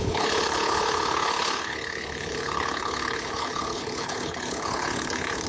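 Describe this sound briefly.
Tractor-driven Woodland Mills wood chipper running steadily as freshly cut green branches are fed in.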